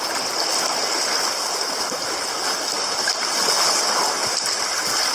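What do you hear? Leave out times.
Choppy sea water rushing and sloshing around a sea kayak in a swell, with scattered small splashes.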